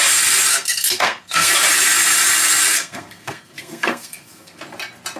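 Power drill running in two bursts of about a second and a half each, backing screws out of the dish's rear panel, then a few light metal clicks and knocks as parts are handled.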